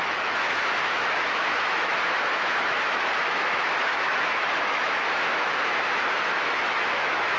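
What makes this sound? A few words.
applause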